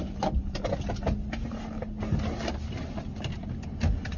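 Car cabin noise: a steady low hum and rumble, with several light knocks and clicks from inside the car.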